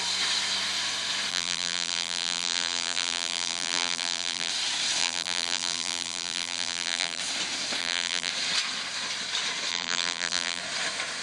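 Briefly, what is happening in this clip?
A plow truck's engine running under load while its front plow and wing blade push through loose dirt, with a loud, steady rushing hiss.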